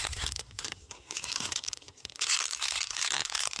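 Plastic wrappers of MRE snack packs crinkling as they are handled: a wrapped pack of rusks, then a plastic pouch of almonds. The crinkling is dense in the first second, quieter for a spell, then comes back louder for the last second and a half.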